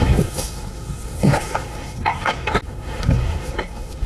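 Scattered metal clinks and knocks of hand tools against pipe fittings while a fire-line fitting is worked on.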